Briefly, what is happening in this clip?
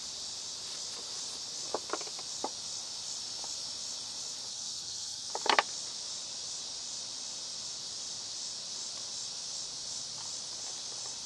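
Steady chorus of crickets chirping, with a few sharp clicks.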